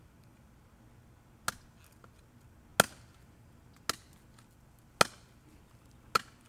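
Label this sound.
knife chopping wood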